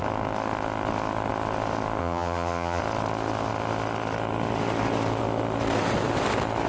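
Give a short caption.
Motorcycle engine running as the bike rides along a road at speed.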